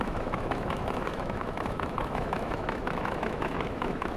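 Rain falling in a city street: irregular sharp drop ticks, several a second, over a steady hiss.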